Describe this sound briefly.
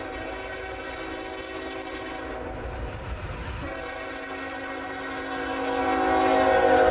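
A loaded coal train.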